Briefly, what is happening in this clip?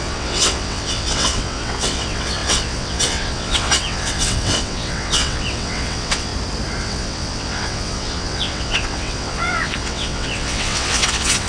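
Birds chirping with many short, sharp calls and a few rising-and-falling notes, over a faint steady high-pitched hum of outdoor background.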